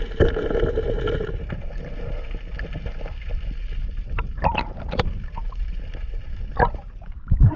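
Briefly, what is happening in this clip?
Underwater sound picked up by a diver's camera: muffled water rushing and gurgling, with scattered sharp clicks and knocks at irregular intervals.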